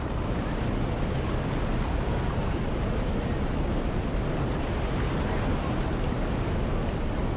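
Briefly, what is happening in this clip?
Loud, steady rush of a river waterfall pouring down, a dense noise heavy in the low end.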